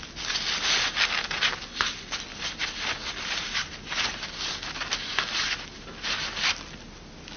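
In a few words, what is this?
fabric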